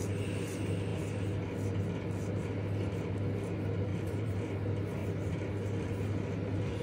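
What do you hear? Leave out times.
Steady low hum of background room noise.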